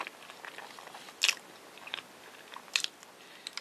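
Close-miked chewing of a soft, chewy rice-cake bread with cream filling, with sticky, wet mouth clicks. Two louder smacks come about one and a half seconds in and again near three seconds.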